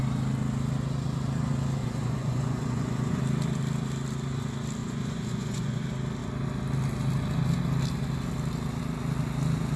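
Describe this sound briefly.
Cub Cadet CC30H rear-engine riding mower running steadily as it drives across the lawn, cutting and bagging fallen leaves.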